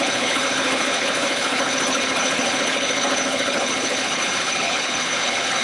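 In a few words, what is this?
metal lathe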